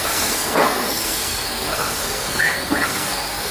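Steady loud noise of workshop machinery with a thin high whine that slowly wavers in pitch, and a few short knocks about a second in and again near three seconds.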